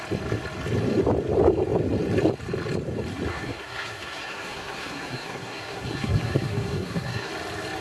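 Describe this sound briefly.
A VAZ-2120 Nadezhda minivan's four-cylinder petrol engine and Forward Professional 139 mud tyres on a muddy dirt track.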